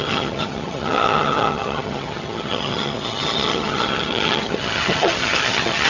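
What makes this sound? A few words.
breathing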